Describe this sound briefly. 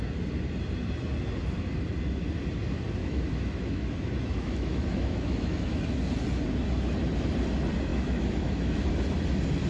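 Freight cars of a Florida East Coast intermodal/manifest train rolling past a grade crossing: a loud, steady low rumble of wheels on rail.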